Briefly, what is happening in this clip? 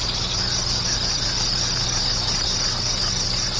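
Crickets chirping steadily in a continuous, finely pulsing chorus, over a faint low hum.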